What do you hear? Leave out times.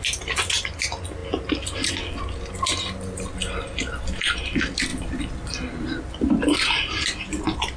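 Close-miked hand eating: chewing with many sharp, irregular wet clicks, and the squish of fingers pulling apart a whole cooked fish in egusi soup.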